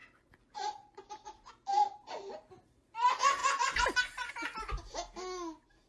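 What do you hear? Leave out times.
Baby laughing hard in several bouts of rapid, high-pitched giggles.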